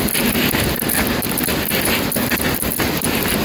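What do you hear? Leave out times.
Steady background hum of a large hall, with a fast, irregular run of faint high clicks and ticks over it.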